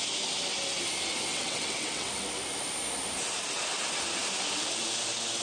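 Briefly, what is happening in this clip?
Machinery running steadily, a loud hissing rush with a thin high whine.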